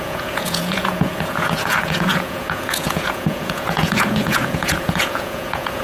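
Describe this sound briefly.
Metal spoon stirring thick, wet cake batter in a small bowl: irregular scraping and clicking against the bowl with soft squelching.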